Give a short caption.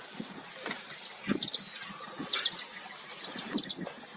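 Small birds chirping: short, high, down-slurred notes repeated in quick clusters. Underneath are soft thuds and rustles from elephants walking through grass.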